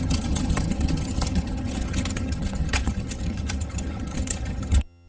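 Wood fire of dry twigs and kindling crackling, with irregular sharp snaps and pops. The sound drops out briefly near the end.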